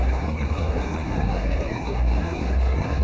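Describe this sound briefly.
Wind buffeting an outdoor phone microphone: a steady rushing noise over a heavy, uneven low rumble.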